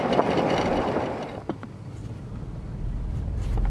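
Steady rushing road noise from a moving vehicle that drops away sharply about one and a half seconds in, leaving a faint low rumble with a couple of clicks.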